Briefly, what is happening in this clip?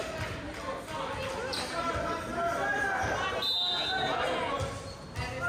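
Indoor volleyball rally.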